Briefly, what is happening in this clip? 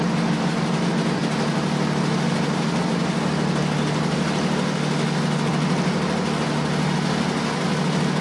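Cabin interior of a JR Shikoku KiHa 185 series diesel railcar under way: the underfloor diesel engine drones steadily along with the running noise of the train. Its level and pitch hold steady, as at an even cruising speed.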